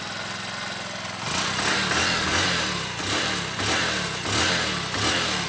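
Motorcycle engine running, started without its key by joining the ignition wires. It idles steadily, then from about one and a half seconds in it is revved in a series of repeated throttle blips.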